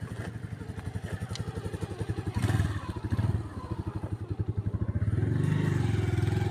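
Small motorcycle engine running with an even, rapid putter, heard from the rider's seat; from about five and a half seconds in it gets louder and steadier as the bike rides on.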